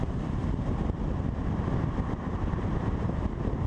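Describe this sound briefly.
Steady rush of road and wind noise from a car driving at speed, heard from a camera mounted on the outside of the vehicle, with a heavy low rumble and no distinct engine note.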